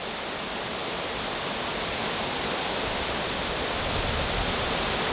Soundscapes > Nature
A recording of wind passing through some trees at Macclesfield Forest.
forest, field-recording, nature, wind, trees